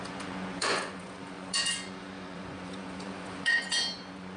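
Diagonal cutters and a thin nail handled on a steel anvil while the nail is cut to length: four sharp metal clinks, the later three ringing.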